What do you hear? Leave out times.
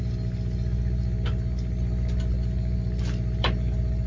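A fishing boat's engine running steadily, a low even drone. A few sharp clicks sound now and then over it.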